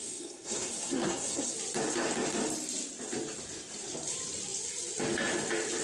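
Kitchen tap running into a stainless steel sink while dishes are rinsed. A tray and tea cups clink and clatter against the sink about a second in, around two seconds, and again just past five seconds.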